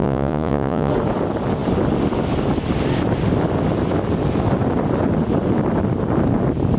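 Steady wind buffeting the microphone, with small waves washing in at the shoreline.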